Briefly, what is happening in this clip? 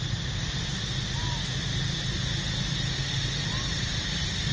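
Steady high-pitched drone of an insect chorus with a low rumble underneath.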